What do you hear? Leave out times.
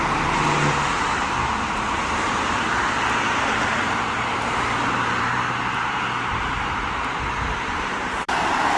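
Road traffic with cars accelerating past on a dual carriageway.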